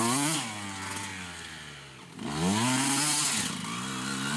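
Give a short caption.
Kawasaki dirt bike engine revving hard.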